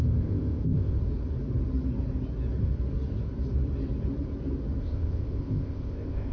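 Steady low rumble of a South Western Railway Class 450 electric multiple unit running along the track, heard from inside the passenger carriage.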